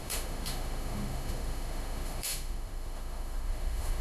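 Three sharp claps or slaps of hands striking together, two light ones in the first second and a louder one about two and a half seconds in, over a low steady hum.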